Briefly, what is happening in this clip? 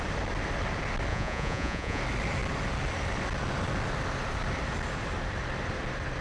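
Motorcycle riding at speed on the road: loud, steady wind noise on the microphone with the engine running underneath.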